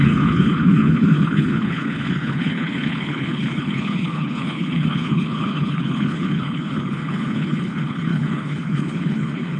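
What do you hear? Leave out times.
OO gauge model goods train of tank wagons rolling past close by.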